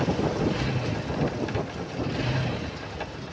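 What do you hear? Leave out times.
Motorbike riding through city street traffic: engine running under steady road and traffic noise.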